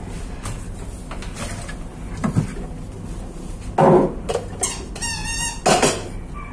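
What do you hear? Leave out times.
Kitchen items being lifted out of a cupboard and set down on the shelf.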